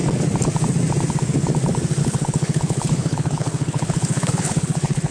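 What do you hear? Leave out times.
Motorcycle engine running at low speed, a steady, rapid, even pulsing throb, as the bike rolls slowly along.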